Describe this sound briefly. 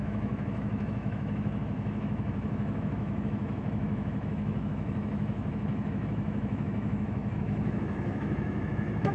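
Truck engine idling steadily with an even, low hum.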